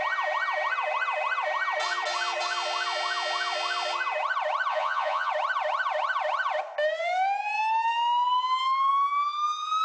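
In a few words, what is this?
siren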